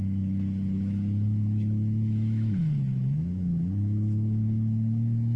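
Jet ski engine running at speed. Its pitch drops about two and a half seconds in as the throttle is eased, then rises back to a steady cruise.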